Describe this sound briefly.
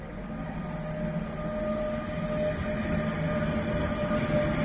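Freight train hauled by a Bombardier Traxx class 186 electric locomotive passing close and growing louder.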